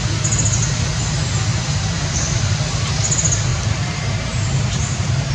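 Outdoor ambience: short, high-pitched pulsed insect chirps repeat every second or two over a steady low hum and hiss.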